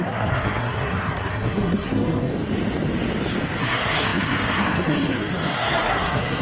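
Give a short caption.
Airbus A319 touching down and rolling out with its ram air turbine deployed: steady jet engine noise and rushing air.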